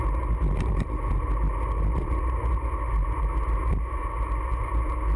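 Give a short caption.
Loud, steady wind buffeting a GoPro camera mounted on a road bike's handlebars while riding at speed, a deep rumble with a constant hum over it.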